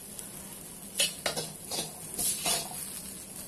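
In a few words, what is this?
spatula on wok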